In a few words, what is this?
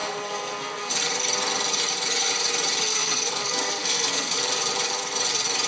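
wood lathe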